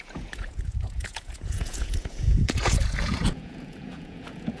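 Wind rumble and handling noise on the microphone, with scattered clicks and knocks as a small bass is unhooked from a crankbait, and a louder rush of rumble about two and a half seconds in.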